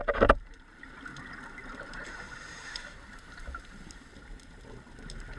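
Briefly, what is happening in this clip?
Underwater scuba-dive sound picked up through a camera housing: a steady low rumble and hiss of water.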